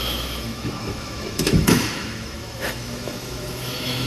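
Driver's door of a 1966 Jaguar Mark II being opened, with one sharp click about two seconds in and a fainter one about a second later.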